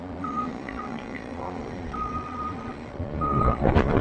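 Skid steer loader's engine running with its back-up alarm sounding in short and longer beeps, then loud knocking and clattering near the end.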